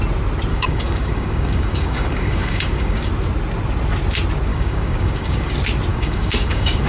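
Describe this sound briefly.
Scattered sharp clicks and taps of chopsticks and kitchen scissors against a ceramic plate as cabbage salad is served and a chicken breast is snipped into pieces, over a steady low hum.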